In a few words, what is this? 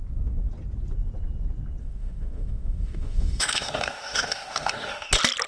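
wind and water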